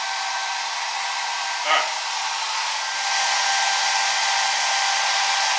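Small handheld hair dryer running steadily, a rushing airflow hiss with a steady whine, blowing up a ping pong ball that hovers over the nozzle. A short knock comes about one and a half seconds in, and the dryer gets slightly louder about a second later.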